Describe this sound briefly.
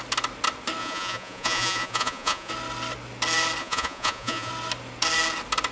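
NEC FD1231H 3.5-inch floppy disk drive at work.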